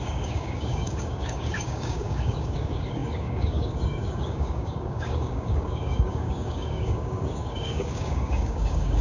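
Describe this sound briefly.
Steady outdoor background noise with faint, scattered bird chirps.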